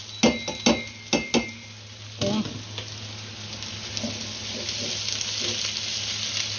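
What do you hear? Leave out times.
Bitter melon, tofu and tempeh frying in a wok.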